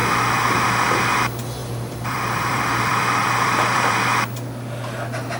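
Static hiss that drops out briefly about one and a half seconds in and stops abruptly about four and a half seconds in, over a steady low hum.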